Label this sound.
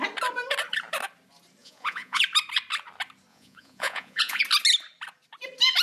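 parrot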